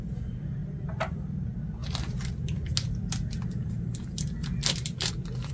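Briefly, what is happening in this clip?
A small plastic parts bag being torn open and crinkled, in a string of short, crisp rustles and clicks.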